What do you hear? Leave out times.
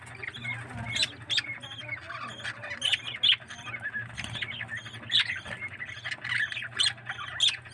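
A flock of budgerigars chattering and squawking without a break, many quick chirps and warbles overlapping.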